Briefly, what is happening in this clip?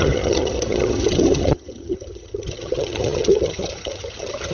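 Sea water heard underwater.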